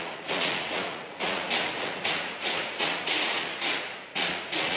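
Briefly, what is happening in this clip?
Trash-can percussion ensemble beating galvanized metal trash cans with drumsticks: a loud, fast, continuous rhythm of stick strikes on metal.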